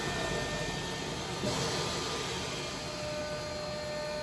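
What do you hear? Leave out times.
CNC knife cloth-cutting machine running as its head cuts through black fabric: a steady machine whine of several held tones over a low rumble.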